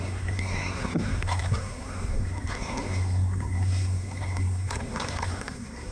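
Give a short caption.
Sharp knocks and handling clatter in a fishing boat as a freshly caught bass is handled for weighing.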